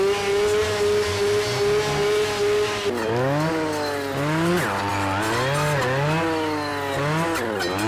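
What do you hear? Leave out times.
Clearing saw (brush saw with a circular blade) running at steady high speed.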